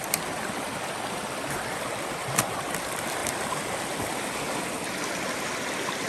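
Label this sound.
stream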